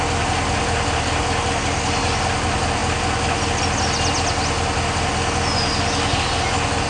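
Vehicle engine idling with a steady low hum. A bird's quick high trill comes about three and a half seconds in, with a short whistle a couple of seconds later.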